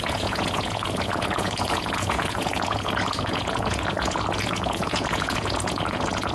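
Thick curry sauce simmering in a pan on the gas, bubbling faintly with many small irregular pops.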